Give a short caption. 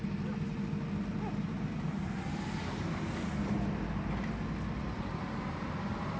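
Steady low rumble of a truck engine running.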